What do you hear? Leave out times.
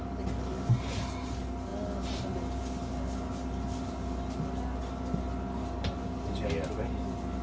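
Inside a Wright GB Kite Hydroliner hydrogen fuel-cell double-decker bus at a standstill: a steady, even hum from the bus, with passengers' voices in the background.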